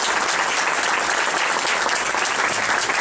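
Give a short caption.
Audience applauding: a room full of people clapping, loud and steady.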